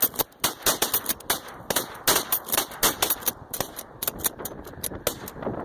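Volley of shotgun blasts from several hunters firing at once into a flushing flock of snow geese, sharp overlapping reports several a second, thinning out near the end.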